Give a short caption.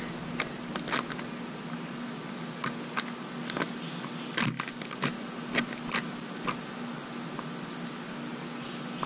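Steady high-pitched drone of insects.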